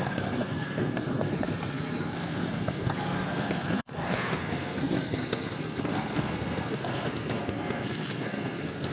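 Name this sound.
motorcycle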